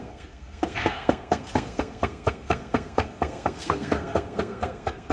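Knife chopping cooked meat on a plastic cutting board: quick, even strokes about four a second, starting about half a second in.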